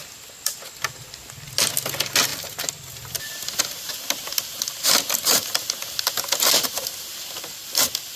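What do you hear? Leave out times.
Irregular sharp clicks and clatter of small hard objects being handled.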